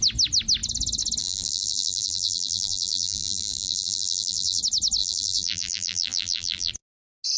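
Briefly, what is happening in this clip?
Caged small songbirds singing loud, high, rapid trills. The audio is a string of spliced recordings that cut in and out abruptly several times.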